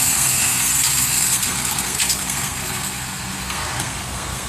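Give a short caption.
Self-loading concrete mixer truck's diesel engine running under load, its pitch rising as the loader bucket is raised. Early on, a loud crunching hiss of the bucket pushing into gravel. Later, a spell of hiss with sharp clicks of stones rattling and falling as the bucket goes up to the drum's hopper.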